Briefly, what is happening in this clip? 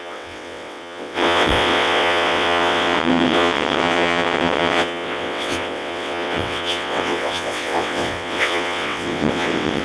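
Sea kayak paddling: water lapping and sloshing at the hull with small paddle splashes and drips.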